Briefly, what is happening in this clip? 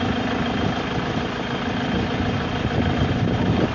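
Engine of an open safari vehicle idling steadily, close to the microphone on its bonnet, with a few low thumps.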